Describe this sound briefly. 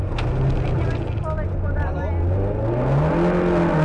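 Škoda 105 rally car's rear-mounted four-cylinder engine heard from inside the cabin, revving hard through the gears on a slalom run.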